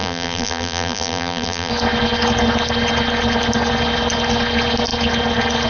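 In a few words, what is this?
knife trimming soil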